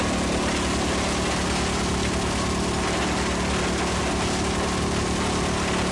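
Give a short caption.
Grizzly vibrating feeder running loaded with broken stone: a loud, steady machine drone with a constant hum under a dense rushing noise.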